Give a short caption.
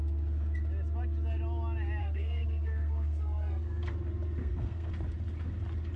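Kobelco excavator's diesel engine running steadily under load with a constant hydraulic pump whine, heard from inside the cab. Loose rock and dirt clatter in two bursts as the bucket scoops and dumps into a dump truck bed.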